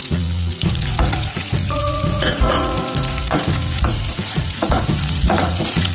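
Oil sizzling in a nonstick kadai as a tempering of chana dal, urad dal, mustard seeds and cumin fries, with scattered sharp crackles, while a silicone spatula stirs it.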